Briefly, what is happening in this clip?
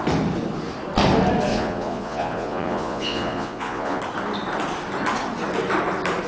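Table tennis balls clicking off paddles and tables at irregular intervals, with a few louder knocks, over steady background chatter in the hall.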